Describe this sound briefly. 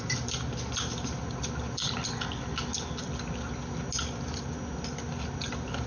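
Scattered sharp clinks and taps of cutlery against dishes at a meal table, about eight in all at uneven intervals.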